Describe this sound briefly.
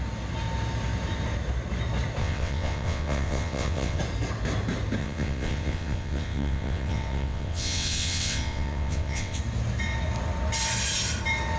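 Norfolk Southern freight train rolling by: a steady low rumble from the diesel-electric locomotives and the wheels on the rails, with a regular light clicking.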